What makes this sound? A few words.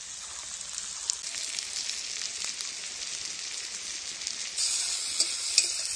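frying food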